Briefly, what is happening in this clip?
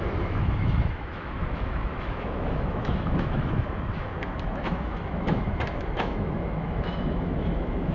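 Wind rushing over a bicycle-mounted camera with tyre noise on the pavement while riding down a street.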